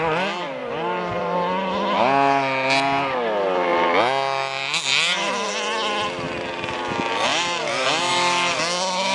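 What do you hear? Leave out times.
Large-scale petrol RC buggy's small two-stroke engine revving up and down again and again as it is driven hard.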